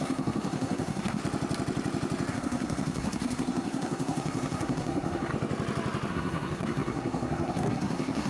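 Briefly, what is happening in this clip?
An engine running steadily at a constant speed.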